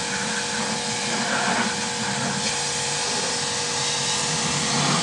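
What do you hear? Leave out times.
Kärcher HD 5/15 C pressure washer.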